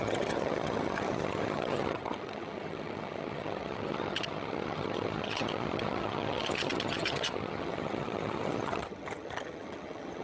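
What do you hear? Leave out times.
Steady rush of a river flowing over rapids.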